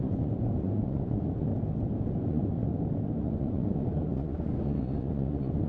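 Steady, loud cabin noise of a Boeing 737's jet engines and airflow, heard from inside the passenger cabin as the airliner rolls along the runway.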